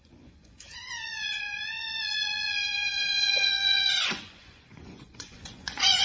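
White kitten giving one long, high-pitched meow lasting about three and a half seconds, which wavers a little before it breaks off.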